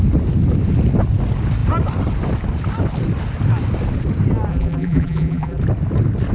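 Wind buffeting the microphone over water rushing and splashing against an outrigger canoe's hull, with repeated short splashes as the paddles dig in.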